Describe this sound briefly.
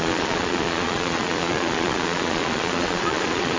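Mountain torrent rushing steadily over boulders.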